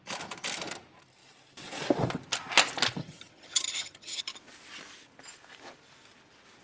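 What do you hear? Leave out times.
Metal hand tools clinking and scraping against the corroded nut of a car's anti-roll bar link on the front strut, in irregular bursts of sharp knocks and rubbing with short pauses between.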